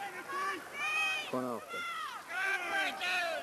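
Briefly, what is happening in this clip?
Many voices shouting and cheering at once on the sideline during a long run that ends in a touchdown.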